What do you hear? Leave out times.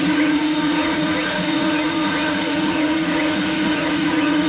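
A multi-head wood-engraving CNC router's spindles run steadily while their bits cut carved reliefs into wooden plates. The sound is a steady whine over the noise of the cutting.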